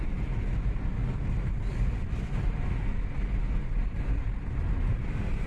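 Steady road and tyre noise with engine hum, heard from inside a Kia Seltos's cabin as it cruises at highway speed.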